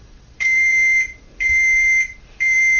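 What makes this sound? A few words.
microwave beeper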